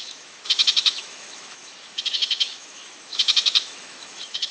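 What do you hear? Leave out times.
Burmese shrike lure recording.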